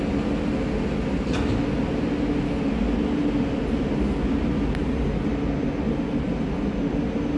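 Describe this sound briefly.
Steady low hum of an underground station's ambience, ventilation and rail rumble, with a single sharp click late on.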